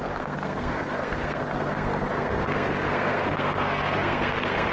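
The assembled congregation in a live Quran recitation murmuring and calling out in approval between verses, a noisy crowd sound that swells steadily louder. A steady low hum from the old recording runs underneath.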